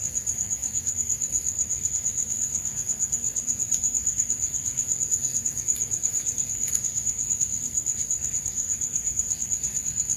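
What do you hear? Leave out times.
Crickets trilling steadily in one high, fast-pulsing note, over a faint low rumble of background noise.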